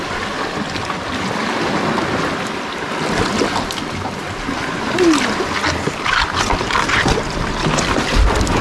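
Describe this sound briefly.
Sea washing against a rocky shore, mixed with wind on the microphone.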